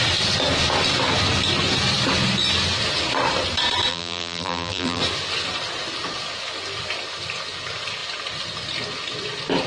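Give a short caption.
Sliced onions sizzling as they fry in a metal pressure-cooker pot while a spoon stirs them.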